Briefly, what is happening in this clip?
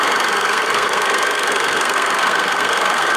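Steady whirring hum of an 8mm film projector running, with an unchanging high tone.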